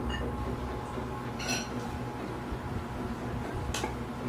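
Light clinks of dishes during a meal eaten by hand: a faint tick just after the start, a ringing clink about two seconds in, and a sharp click near the end, over a steady low hum.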